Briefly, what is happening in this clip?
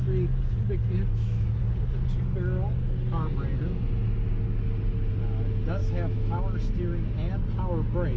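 1967 Plymouth Fury III heard from inside the cabin while driving: a steady low engine drone with road noise.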